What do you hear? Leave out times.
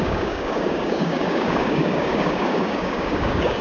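Fast, shallow river water rushing over rocks close by, a steady rush with no breaks.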